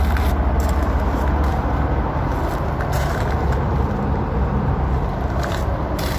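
Steady low rumble of outdoor background noise, with a few light clicks and ticks scattered through it.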